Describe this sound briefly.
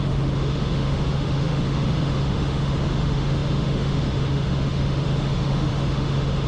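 Helicopter in flight: a loud, steady drone with a strong low hum that does not change.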